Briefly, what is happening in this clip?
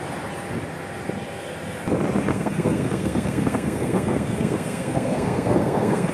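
Outdoor road ambience: motor traffic passing.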